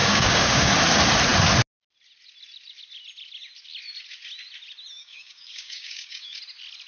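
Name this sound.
rain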